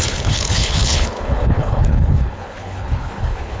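Wind buffeting the camera's microphone, a low uneven rumble, with a brief hiss during the first second and a half.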